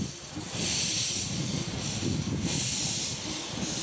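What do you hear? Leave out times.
A 15-inch gauge steam locomotive pulling away slowly with its cylinder drain cocks open.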